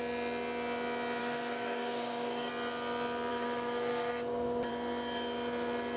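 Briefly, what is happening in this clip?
Combination jointer-planer running with a steady whine and a hiss.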